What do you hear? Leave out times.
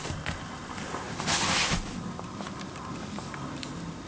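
Light clicks and soft knocks of footsteps and camera handling as the camera is brought close to a cat lying in a cardboard box.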